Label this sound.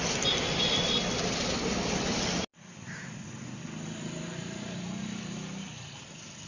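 traffic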